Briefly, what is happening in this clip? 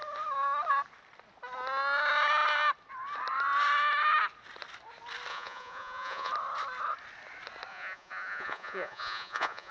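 Chickens calling.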